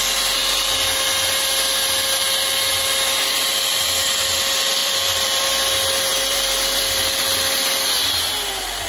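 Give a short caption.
Corded 220 V electric angle grinder run with no load.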